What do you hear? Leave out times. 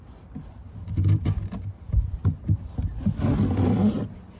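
Gloved hands and a metal hive tool working inside an empty wooden hive box: irregular knocks, clicks and low thuds.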